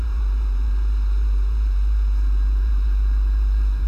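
Steady low electrical hum with faint hiss above it: the recording's room tone.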